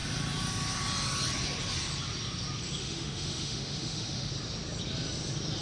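A steady low mechanical drone with a hiss over it, even throughout with no clear breaks.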